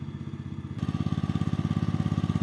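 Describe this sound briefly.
Castelgarden JTP 92 ride-on lawn tractor's engine running steadily as the mower is driven over grass.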